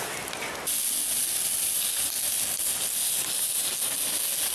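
Squirrel meat sizzling in a frying pan over campfire embers: a steady high hiss that starts about a second in.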